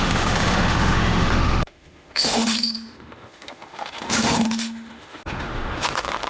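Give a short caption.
A car tyre rolling over plastic toys and hard candy canes, crushing them with cracking and crunching, under a low steady hum from the car. Several separate crushes follow one another with sudden breaks between them.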